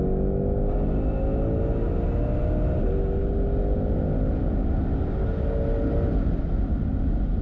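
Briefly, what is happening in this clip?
Ford Shelby GT500's supercharged 5.2-litre V8 at wide-open throttle under boost, heard from inside the cabin.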